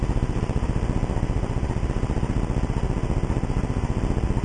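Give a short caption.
Steady low rumble with hiss and a faint steady hum: the room tone of an empty hospital corridor at night, picked up by a camcorder's microphone.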